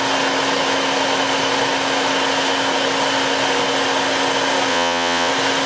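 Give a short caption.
Citizen L20 Type VII CNC Swiss lathe running, heard close up inside its headstock at the main spindle: a loud, steady whir with a constant hum and fainter whines.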